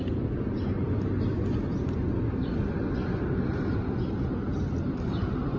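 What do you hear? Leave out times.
A man eating a chicken gyro.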